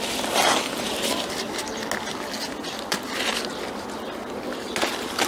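Grapevine leaves being picked by hand: a rustle of foliage near the start, then three sharp snaps of leaf stems a second or two apart, over quiet garden air.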